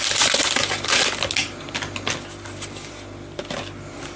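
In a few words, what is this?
booster pack wrapper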